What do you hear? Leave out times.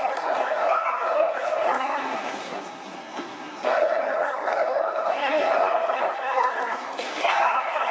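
Dogs barking and yipping almost without a break, with people's voices mixed in.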